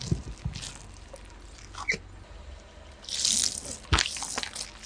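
Car tyre rolling over and squashing water beads and squishy balls: wet pops, squelches and clicks. Near the end the tyre presses down on a plastic bowl of water beads, with a loud crackle followed by a sharp crack.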